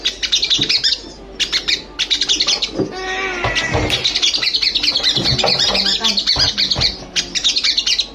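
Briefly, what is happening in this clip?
Olive-backed sunbird singing.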